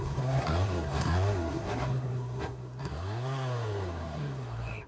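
A motor vehicle engine running, with one rise and fall in revs about three and a half seconds in and a brief drop-out near the end.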